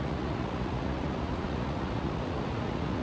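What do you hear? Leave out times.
Ocean surf breaking and washing up the beach, a steady continuous rush, with wind rumbling on the microphone.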